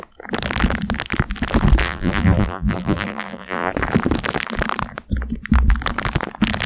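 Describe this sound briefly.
Glue stick worked directly on a microphone, giving sticky, rapid clicks and pops.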